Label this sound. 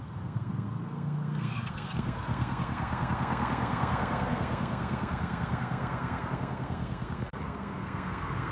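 vehicle engine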